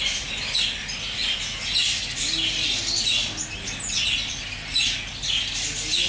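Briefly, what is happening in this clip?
Many small caged birds chirping together in a dense, continuous chatter.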